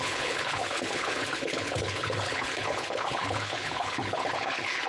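Pork rinds (chicharon) deep-frying in hot oil in a large aluminium pot: steady sizzling and bubbling, with many small crackling pops throughout. This is the final fry, the rinds almost done and puffed crisp.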